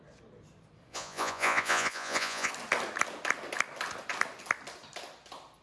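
Applause from a small group of people, starting suddenly about a second in, with single claps standing out, and dying away near the end.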